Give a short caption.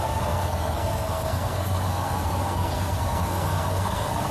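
Battered food frying in a large steel bowl of hot oil, a steady bubbling sizzle over a constant low hum.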